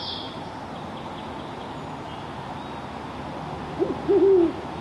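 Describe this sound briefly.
Great horned owl hooting: one series of about five low hoots.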